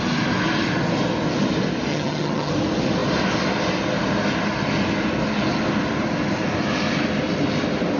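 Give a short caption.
A light twin-piston aircraft's engines drone low and steady.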